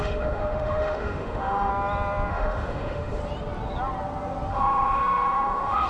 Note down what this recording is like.
Old city and east Jerusalem from rooftop restaurant of Notre Dame center at sunset.